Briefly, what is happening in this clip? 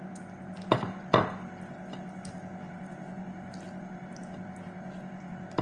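Eating by hand: chewing and small mouth sounds while rice is picked up with the fingers from a plate.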